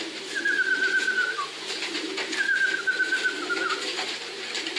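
Pigeons cooing steadily, with a high descending warbled call heard twice, about two seconds apart.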